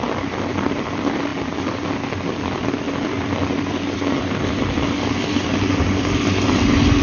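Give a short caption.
Heavy rain falling steadily on the road and surrounding leaves.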